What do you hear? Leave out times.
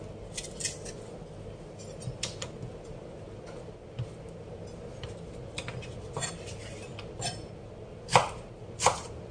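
Kitchen knife cutting raw green mango into strips on a cutting board.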